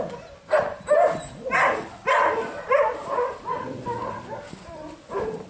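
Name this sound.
dog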